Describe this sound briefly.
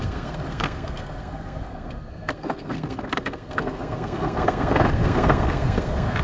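Power wheelchair driving over rough, cracked asphalt: the wheels rumble steadily over the pavement, with a faint electric motor whine and scattered knocks as it rolls over cracks.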